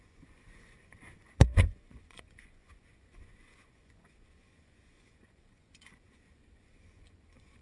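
A caver moving through a tight rock passage: a sharp double knock against the rock about one and a half seconds in, then faint scrapes and small clicks of gloves, clothing and gear on stone.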